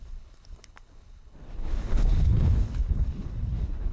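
Wind buffeting the camera microphone, with a few light handling knocks early on, then a strong gust rumble swelling about two seconds in.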